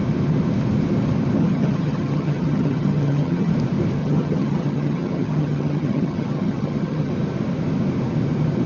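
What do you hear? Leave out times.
A car driving, heard from inside the cabin.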